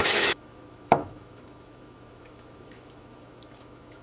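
Small bullet-style personal blender pulsed once for about half a second, blending garlic confit and caramelized onions. A sharp knock follows about a second in, then only faint room tone.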